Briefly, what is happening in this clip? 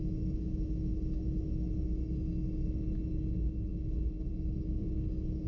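Cabin sound of a Fokker 70 taxiing, heard beside its rear-mounted Rolls-Royce Tay turbofan at idle. A steady engine hum holds one pitch over a constant low rumble.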